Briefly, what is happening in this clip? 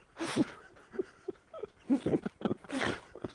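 Men laughing: several breathy, wheezing bursts of laughter.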